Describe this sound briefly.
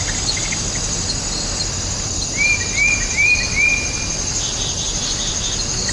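Small birds calling at a seed feeder.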